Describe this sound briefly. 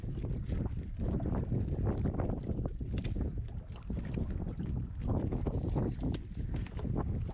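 Wind buffeting the microphone over open water, with a steady low rumble and many small knocks and rustles as a nylon trammel net is hauled by hand into a small boat.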